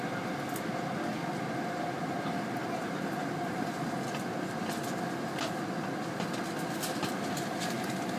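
Steady running noise inside the cabin of an E2-series Shinkansen train: a dense low hum with a few steady tones, and one sharp click about five and a half seconds in.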